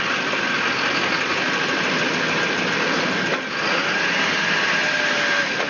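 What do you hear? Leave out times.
LLY Duramax diesel truck running, heard from under the truck, a loud even noise that carries on while the driveshaft slows and stops.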